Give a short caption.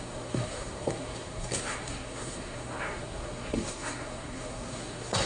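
A piece of sheetrock being handled on a plywood board: scattered knocks and clicks as it is set down, tipped and tapped.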